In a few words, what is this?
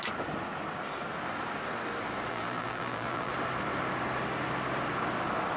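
car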